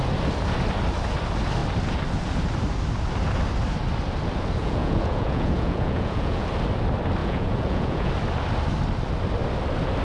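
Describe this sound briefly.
Wind rushing over a GoPro action camera's microphone at skiing speed, a steady low buffeting, with the hiss of skis sliding over packed snow underneath.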